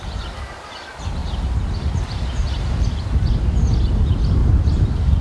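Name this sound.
wind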